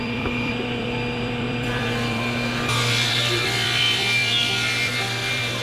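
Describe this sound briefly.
Industrial wood planer running with a steady motor hum while its cutterhead planes strips of wood being fed through.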